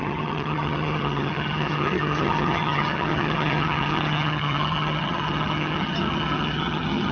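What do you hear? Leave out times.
Truck engine running steadily as a lorry overloaded with sugarcane drives slowly away.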